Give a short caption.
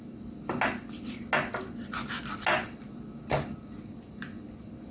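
Kitchen knife scoring the scaled skin of whole red snapper in a dish.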